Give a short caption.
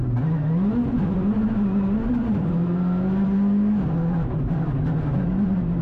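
Škoda Fabia Rally2 Evo's 1.6-litre turbocharged four-cylinder engine heard from inside the cabin, its revs climbing and dropping again and again as the car accelerates, brakes and shifts through low gears in tight corners.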